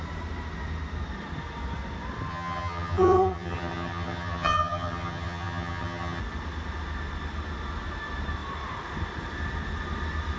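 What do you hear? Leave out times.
Class 158 diesel multiple unit pulling out.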